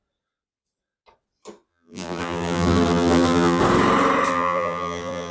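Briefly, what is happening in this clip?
A few faint clicks.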